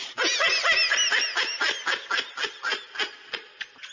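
A person laughing hard in a long run of quick, high-pitched bursts, about five a second, fading toward the end.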